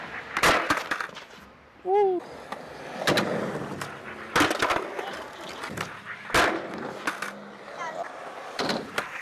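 Skateboard wheels rolling on concrete, broken by a series of sharp board pops and landings, the deck and wheels cracking down on the concrete several times.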